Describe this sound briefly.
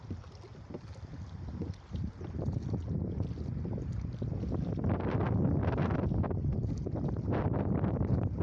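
Strong wind buffeting the microphone in gusts, over a small rowboat being rowed by oars through choppy water.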